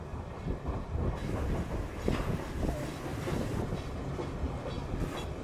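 Steam tank locomotive and its train running over a girder bridge: a steady rumble of wheels with scattered knocks from the rail joints, growing louder about half a second in as it draws level.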